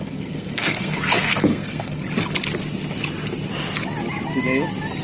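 Small wooden outrigger boat under way on calm water, with splashing and a few sharp knocks against the hull over a low steady hum. A short rising-and-falling call sounds about four and a half seconds in.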